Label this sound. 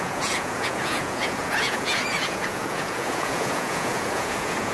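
ocean waves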